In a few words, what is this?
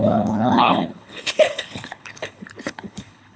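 dog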